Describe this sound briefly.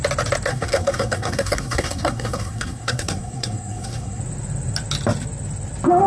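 Metal spoon beating quickly inside a steel tumbler: a fast run of light clinks that thins out to a few scattered ones.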